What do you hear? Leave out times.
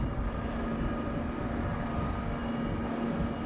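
Open-top double-decker bus engine running steadily as the bus drives along, heard from the open upper deck with a constant hum over a rushing, buffeting rumble of wind and road noise.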